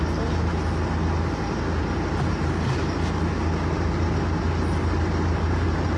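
Steady low rumble of a car's engine and road noise heard inside the cabin while driving, with two brief clicks about two and a half seconds in.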